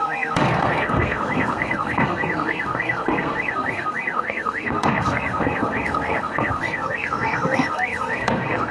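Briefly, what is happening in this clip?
A car alarm sounds in a fast, repeating warble.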